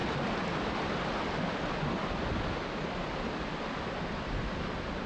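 Steady rushing of a large waterfall: an even, unbroken noise that eases a little about halfway through.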